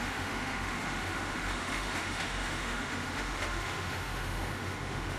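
Steady din of a ship-repair welding site: a low machine hum with crackling noise over it, as from electric arc welding and the welding machines that feed it.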